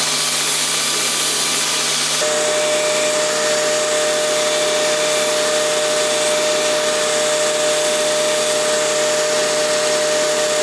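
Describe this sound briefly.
Belt grinder running while a metal sword pommel is ground against its abrasive belt: a steady loud hiss.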